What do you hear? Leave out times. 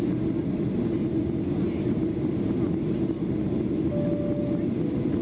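Steady cabin drone of a Boeing 737-800 climbing, heard from a window seat behind the wing: the hum of its CFM56-7B turbofan engines, with a steady low tone under a constant rush of airflow.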